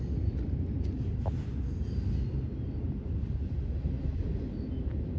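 Double-stack intermodal container freight train rolling past: a steady rumble of wheels on rails, with a few faint, brief high-pitched squeals.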